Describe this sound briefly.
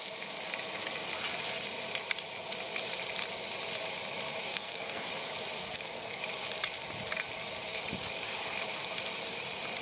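Fish fillets sizzling in hot oil in a cast-iron skillet.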